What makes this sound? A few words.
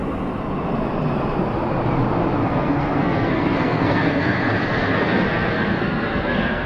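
aircraft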